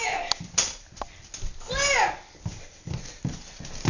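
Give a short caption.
Children shouting and yelling in short wordless calls, with knocks and thumps from running and jumping onto a bed in a small room.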